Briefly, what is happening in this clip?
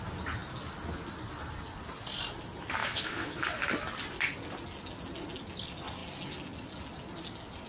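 Steady high-pitched drone of insects calling, with two held tones.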